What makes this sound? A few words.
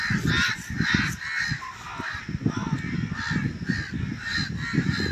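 crow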